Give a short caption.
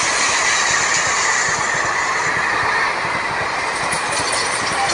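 Electric-hauled express passenger train passing at speed close by: a loud, steady rush of wheels on rails and coaches going past.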